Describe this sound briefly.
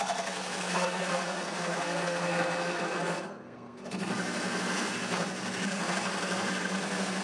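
Wood lathe running while a turning tool cuts into a spinning wooden bowl: a steady, rough cutting noise over the lathe's low hum.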